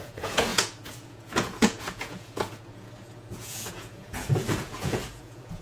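Irregular clicks and knocks of a computer keyboard and mouse as a randomizer is being run, over a steady low hum.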